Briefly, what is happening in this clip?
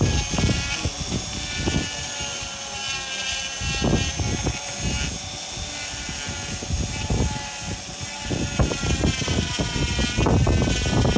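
Straight die grinder with a small cylindrical burr grinding limestone, refining the edges of a carved relief. The motor whines steadily, its pitch dipping and recovering as the bit bites, with irregular grating scrapes where the burr meets the stone.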